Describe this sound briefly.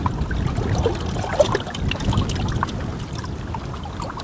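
Small waves lapping and trickling at the water's edge, with wind rumbling on the microphone.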